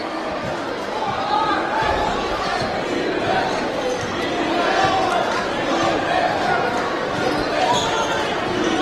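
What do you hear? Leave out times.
Basketball being dribbled on a hardwood gym floor, over the steady chatter and calls of a crowd and players in a large gymnasium.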